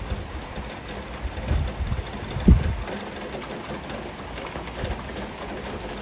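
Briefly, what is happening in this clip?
Heavy rain falling steadily. A few low rumbles rise over it.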